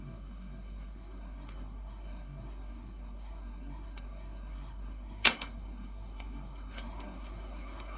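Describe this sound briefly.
Technics RS-D190W dual cassette deck's transport buttons and mechanism clicking and clunking.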